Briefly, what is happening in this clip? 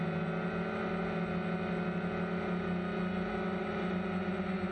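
DJI Phantom quadcopter's motors and propellers droning steadily, heard close up from the camera mounted on the drone.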